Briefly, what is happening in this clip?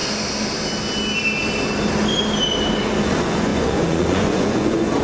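London Underground tube train running along the platform: a steady rumble.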